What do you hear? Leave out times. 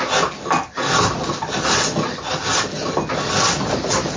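Hand blade shaving a wooden axe handle, many short scraping strokes with brief pauses as curled shavings come off the grain.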